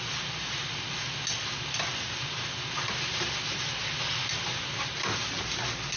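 A cooking utensil tapping and scraping against a frying pan while sweet and sour pork is stir-fried: a few scattered clicks, the loudest about five seconds in, over a faint steady hiss.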